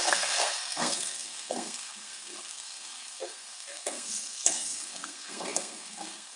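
Onions and ginger-garlic paste frying in hot oil in a metal karahi. It sizzles loudly at first and settles to a steadier hiss within about two seconds, while a metal spoon stirs and scrapes against the pan several times.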